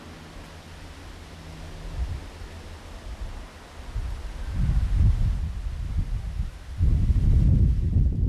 Kleiststrasse Mannheim - Kasimir Malewitsch eight red rectangles
before the rain
Mannheim, Germany, 30 July 2017